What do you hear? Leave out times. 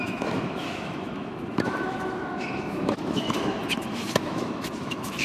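Tennis rally on an indoor hard court.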